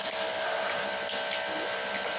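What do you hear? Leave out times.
Plastic forks clicking and scraping against plates as noodles are picked up and eaten: scattered sharp clicks at irregular intervals.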